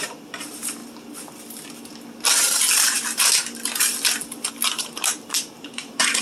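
A plastic bag of frozen stir-fry vegetables crinkling and tearing as it is opened and handled, starting a little under two and a half seconds in, followed by several sharp clicks and knocks.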